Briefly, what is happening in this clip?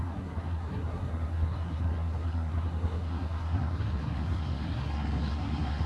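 A CBH grain train's diesel locomotive running through a rail yard.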